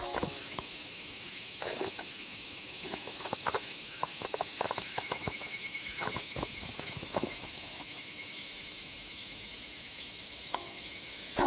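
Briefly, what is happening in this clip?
3D-printed mini crossbow with rubber-band limbs being handled, with scattered small plastic clicks and rattles.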